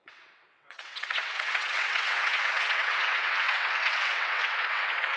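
Audience applauding: clapping starts about a second in and quickly builds to steady applause.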